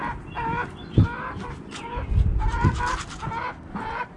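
Hens clucking, a string of short calls. Two low thumps, about a second in and near three seconds, footsteps on a wooden deck, the first the loudest sound.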